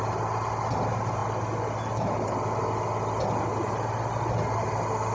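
Diesel engine of a rail track-laying machine running with a steady low hum, with a short knock about every second and a bit.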